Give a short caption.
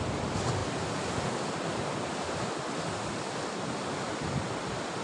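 Sea surf: a steady rush of waves breaking on the shore.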